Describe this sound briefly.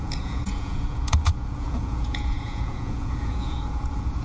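Steady low rumble with a few short clicks and knocks.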